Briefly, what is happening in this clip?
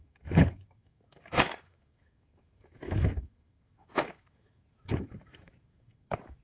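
Scrap wood and junk being pulled from a pickup truck bed and tossed onto a debris pile.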